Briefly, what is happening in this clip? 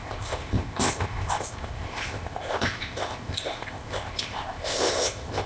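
Close-up eating sounds: chewing, lip smacks and wet mouth noises, with irregular small clicks throughout.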